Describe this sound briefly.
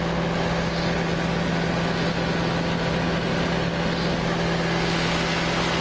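Light aircraft engine running at a steady cruise in flight, a constant drone with a strong low hum, with wind noise over the microphone.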